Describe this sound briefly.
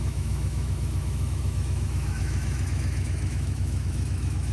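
Oldsmobile 403 V8 on an engine stand, running on a Holley 600 double-pumper carburetor, firing up almost at once and settling into a steady run.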